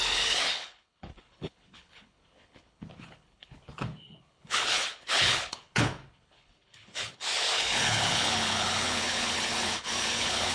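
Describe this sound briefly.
Bosch GBH 24VRE cordless rotary hammer drill boring into a concrete block.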